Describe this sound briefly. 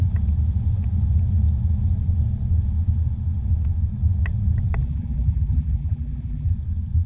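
Low, steady rumble of a car driving on the highway, heard from inside the cabin, with a few short clicks scattered through it.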